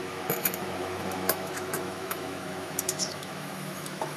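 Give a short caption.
Light clicks and taps of miniature ceramic cups and their lids being picked up, opened and set down on a small ceramic dish: a handful of separate ticks over a faint steady hum.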